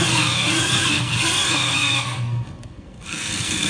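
Power drill spinning a hole saw as its teeth cut into a plastic enclosure box, a rasping cut with a whine that wavers in pitch. It stops about two and a half seconds in and starts again half a second later.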